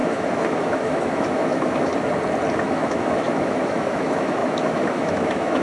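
Steady hissing background noise with a few faint ticks.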